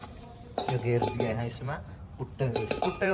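Steel utensils clinking and clattering as they are handled, with a few sharp metallic knocks that ring briefly.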